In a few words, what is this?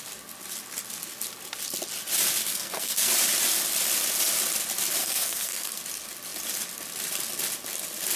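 play tunnel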